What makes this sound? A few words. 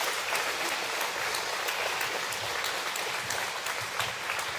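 applause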